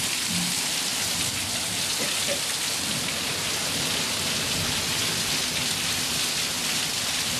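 Rain pouring down steadily: a dense, even hiss of rainfall with no break in it.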